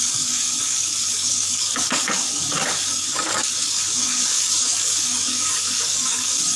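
Steady hiss of fish frying in oil, with a few clinks of a metal spoon against a ceramic bowl between about one and a half and three and a half seconds in as a batter is stirred.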